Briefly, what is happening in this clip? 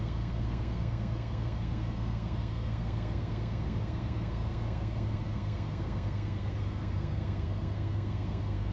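Cessna 172's four-cylinder piston engine and propeller droning steadily in flight, heard inside the cabin.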